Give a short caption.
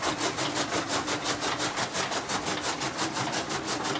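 Belt-driven chaff cutter chopping green fodder.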